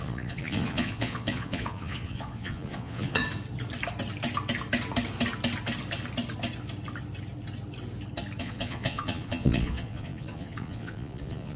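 Fork beating whole eggs in a glass mixing bowl, the metal tines clicking rapidly and unevenly against the glass, several times a second. The clicks thin out near the end.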